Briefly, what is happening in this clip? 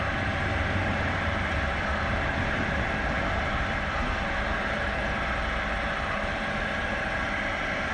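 Home-built electric winch running steadily: a 2 kW electric motor driving two coupled gear reducers that turn the cable drum, giving a continuous mechanical drone with a steady high gear whine.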